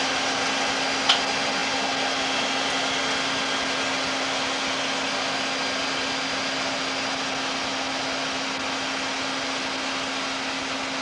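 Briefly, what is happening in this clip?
A steady fan-like hum and hiss with one low steady tone.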